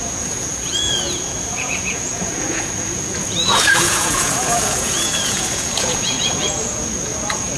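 Birds calling in the background: a short arched whistle repeated several times, with faint chirps between. About three and a half seconds in, a brief swish as a spinning rod is cast.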